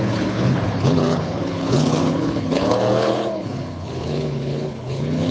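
Modified tough-truck engines revving hard as two trucks race a dirt obstacle course, the pitch rising and dropping several times as the drivers get on and off the throttle.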